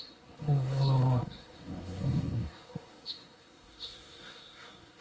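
Recorded brown bear growls from Google Search's 3D augmented-reality bear, played by the phone: a short growl about a second in, then a lower, longer one, followed by a few faint clicks.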